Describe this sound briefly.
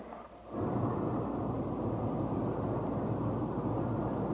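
Night outdoor ambience.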